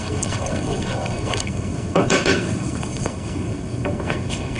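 A wooden spoon stirs salted water in a wide skillet with a faint watery swish. About two seconds in there are two sharp clacks a quarter second apart, the spoon knocking against the pan.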